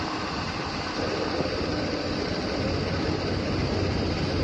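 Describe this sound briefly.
Heavy diesel engines of a Caterpillar 320D excavator and a loaded dump truck running, with wind on the microphone.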